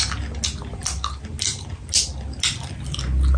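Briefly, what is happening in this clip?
Eating fried chicken: biting into it, pulling it apart and chewing.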